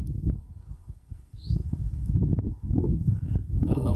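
Wind buffeting the microphone in an uneven low rumble that rises and falls in gusts, with a brief bird chirp about halfway through.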